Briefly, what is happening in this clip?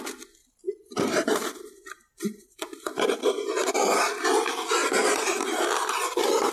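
Thread rubbing and scraping over an inflated latex water balloon as it is wound round by hand, with a few sharp clicks of handling.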